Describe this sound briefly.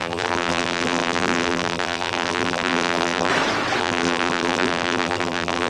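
Sea water rushing and splashing.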